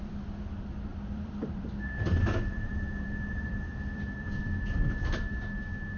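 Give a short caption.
Inside a tram.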